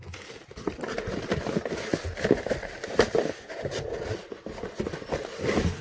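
Crumpled newspaper packing rustling and crinkling as small cardboard boxes are lifted out of a cardboard shipping box, with many light knocks and scrapes of cardboard throughout.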